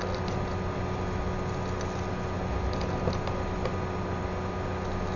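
Steady background hum and hiss of the recording setup: a low rumble with a few faint steady tones, broken by a few faint short clicks.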